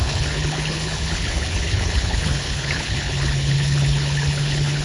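Steady rush of running water with a low, steady hum underneath.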